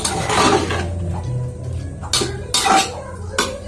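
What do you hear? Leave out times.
Metal spoon stirring cooked papaya curry in a metal pressure cooker pot, making an irregular run of clinks and scrapes against the pot's sides and bottom.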